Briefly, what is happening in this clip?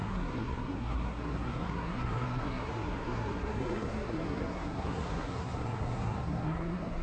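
City street traffic noise: cars and buses running along the road, a steady low rumble.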